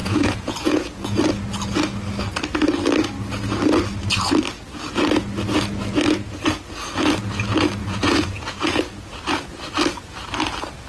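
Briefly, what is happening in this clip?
Hard, clear ice being bitten and chewed close to the mouth.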